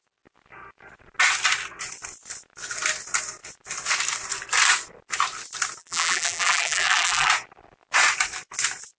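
Baking parchment rustling and crinkling in irregular bursts under hands shaping dough balls and setting them on a paper-lined baking tray, starting about a second in.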